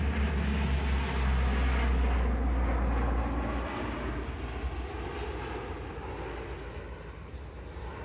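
Lockheed C-130 Hercules' four turboprop engines passing low overhead in a fly-by: a deep propeller drone that drops in pitch as the aircraft goes by, then fades as it flies away. It cuts off suddenly near the end.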